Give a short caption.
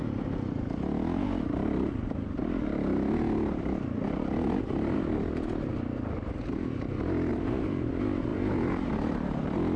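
Yamaha YZ450FX dirt bike's single-cylinder four-stroke engine running hard on a trail, heard from the saddle, its pitch rising and falling with the throttle.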